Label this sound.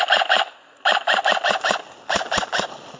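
airsoft gun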